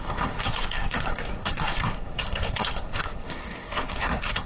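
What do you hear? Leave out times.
Typing on a computer keyboard: quick, uneven keystrokes.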